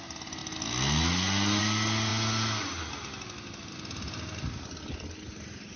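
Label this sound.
leaf blower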